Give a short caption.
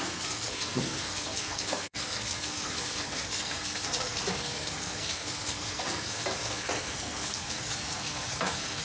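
Heavy rain falling on wet concrete pavement and puddles: a steady hiss dotted with the patter of individual drops.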